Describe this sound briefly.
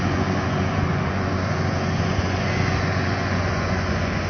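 Massey Ferguson 375 tractor's diesel engine running under load as it pulls a loaded trolley through sand.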